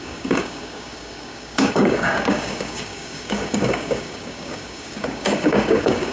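Hard plastic clicks and knocks as a black plastic cover over the battery is unclipped and lifted out by hand. The loudest snap comes about one and a half seconds in, and there is a quick cluster of knocks near the end.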